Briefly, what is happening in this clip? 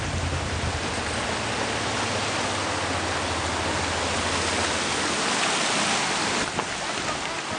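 Adventure motorcycle engine running under throttle in low gear as it rides through a shallow rocky stream, over a steady rush of water and wind noise.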